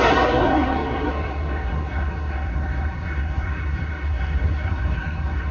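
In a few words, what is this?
train horn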